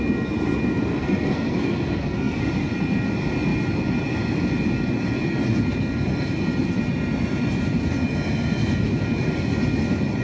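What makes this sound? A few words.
freight train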